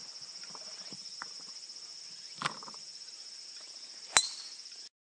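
A golf driver striking the ball off the tee: one sharp click with a short ring about four and a half seconds in. Behind it is a steady high insect buzz, and the sound cuts off suddenly half a second after the strike.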